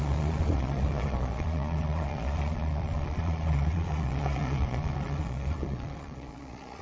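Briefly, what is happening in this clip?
BMW 635 CSi's straight-six engine running at low speed as the car rolls slowly past, tyres rolling over gravel.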